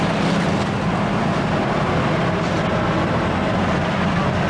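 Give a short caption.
Diesel engines of demolition excavators running steadily.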